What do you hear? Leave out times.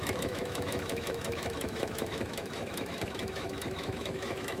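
Janome 500E embroidery machine stitching out a flower design, its needle running in a fast, even rhythm of rapid strokes.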